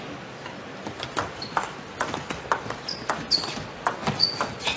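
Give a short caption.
A celluloid-style table tennis ball clicking back and forth off rackets and the table in fast rallies, with short high squeaks in between.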